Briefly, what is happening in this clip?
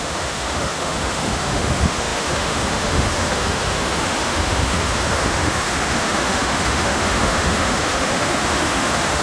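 Steady rush of a mountain creek's water cascading into a pool.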